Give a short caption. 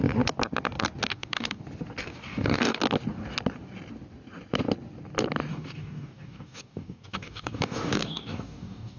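Dense, irregular scratching and crackling from a phone being handled, its microphone rubbed. The noise starts abruptly and comes in louder clusters.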